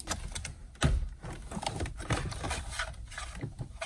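Small plastic clicks and rustling from handling car interior trim and a wiring connector, with one sharper click about a second in.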